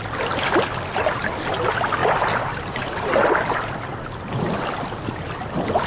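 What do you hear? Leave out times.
Gentle sea water lapping and splashing against shoreline rocks.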